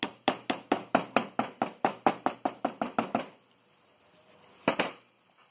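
Steady, rapid hammer taps, about four to five a second, driving a tight-fitting oil seal down into a Land Rover Series 2a front wheel hub. They stop about three and a half seconds in, and a short double knock follows a little over a second later.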